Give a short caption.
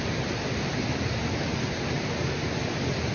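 Waterfall rushing steadily: an even, unbroken noise with no distinct events.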